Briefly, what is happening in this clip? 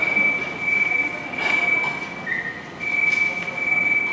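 Incheon Subway Line 1 1000-series train at the platform.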